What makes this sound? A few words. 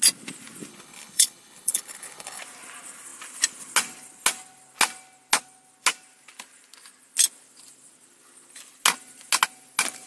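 hammer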